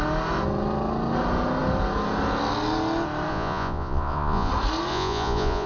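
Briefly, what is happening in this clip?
Drift car engine revving up and down again and again over tire squeal.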